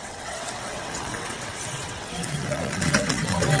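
Mule-drawn cart moving over cobblestones: scattered hoof clops and wooden wheel knocks. A low engine rumble from a vehicle builds over the second half.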